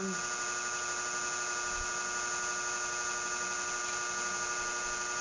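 Steady electrical hum: a set of fixed tones over faint hiss, with a faint click about four seconds in.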